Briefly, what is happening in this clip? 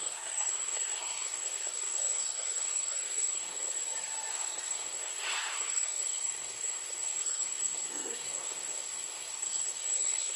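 Insects droning at one steady high pitch, with a few short crackles.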